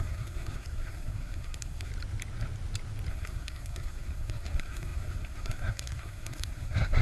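Wind buffeting a small camera's microphone: a steady low rumble, with scattered sharp clicks and crackles over it.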